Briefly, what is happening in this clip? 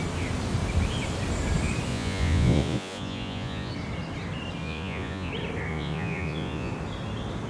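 Birds chirping in short, scattered calls over a steady outdoor background hum at a pond.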